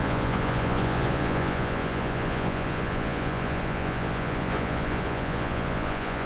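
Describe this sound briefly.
Diesel-powered almond elevator running: an engine drone under the rushing of almonds moving up the conveyor and pouring into a trailer.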